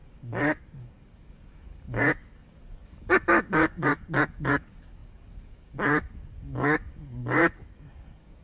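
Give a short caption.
Hunter blowing a mallard duck call, imitating a hen mallard: single quacks and short runs of quacks.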